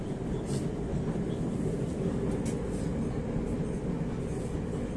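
Moscow 2.0 metro car running along the track, heard from inside the car: a steady loud rumble of wheels and running gear with a constant hum, and a few short high-pitched clicks or squeaks.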